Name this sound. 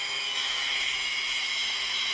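angle grinder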